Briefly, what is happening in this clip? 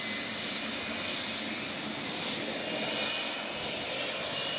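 Jet airliner's turbofan engines running as it taxis: a steady high whine over a broad rush of noise.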